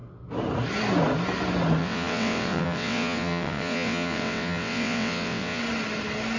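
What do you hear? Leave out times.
Countertop blender running, blending sautéed vegetables with water into a sauce.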